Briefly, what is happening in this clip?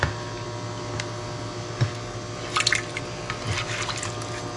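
A steady low electrical hum with a few faint handling clicks.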